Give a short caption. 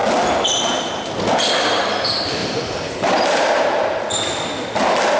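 Racketball rally in a squash court: the hollow rubber ball smacking off the rackets.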